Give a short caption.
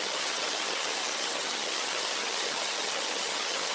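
Waterfall pouring over rock into its plunge pool: a steady, unbroken rush of falling water.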